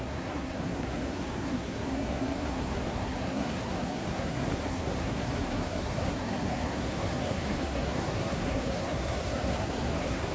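Mountain stream in spate after heavy rain, its water rushing over rocks in a steady, even rush that grows gradually louder.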